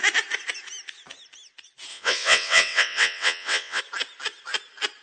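High-pitched laughter in two fits of quick, rhythmic pulses: a short one at the start, then a longer one from about one and a half seconds in.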